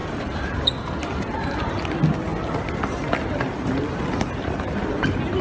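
Crowd hubbub of a moving crowd: low chatter and footsteps, with scattered short sharp clicks and one louder click about half a second in.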